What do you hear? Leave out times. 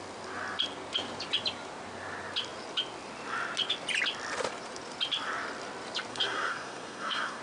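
A flock of budgerigars chirping and warbling.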